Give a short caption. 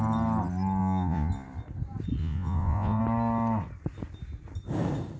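Brown Swiss (Montafon) cow mooing: two long moos.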